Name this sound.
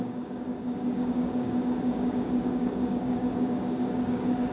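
refrigerator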